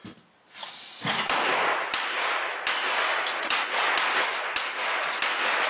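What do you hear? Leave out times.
Rapid handgun fire at steel plate targets, the plates clanging and ringing with each hit, in three fast strings.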